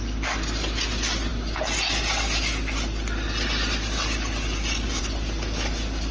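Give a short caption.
Hand handling noise.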